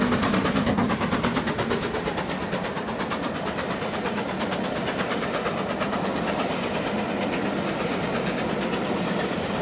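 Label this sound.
steam train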